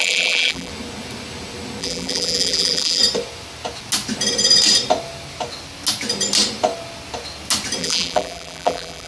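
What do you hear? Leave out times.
Drill bit cutting into a metal block held in a machine vise: a faint steady hiss.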